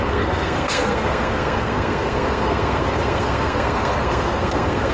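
Heavy truck engine running steadily, an even low rumble, with a brief sharp hiss about a second in.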